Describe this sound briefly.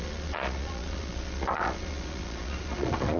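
Sharp, irregular knocks of blows struck against a wooden fence, about eight of them, a few coming in quick pairs, over a low steady hum.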